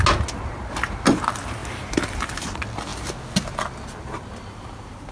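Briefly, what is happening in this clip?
1985 VW Beetle door being opened by its push-button handle: a string of clicks and knocks from the handle and latch.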